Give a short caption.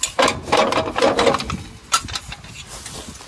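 Metal clanks, knocks and rattles from hooking up and readying a round baler: a steel hitch pin dropped through the tongue, panels and latches on the baler, and hydraulic hose couplers being handled.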